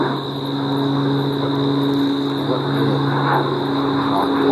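Propeller-driven air tanker's engines running with a steady hum.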